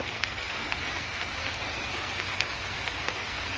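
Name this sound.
rain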